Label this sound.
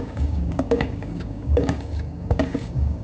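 spoon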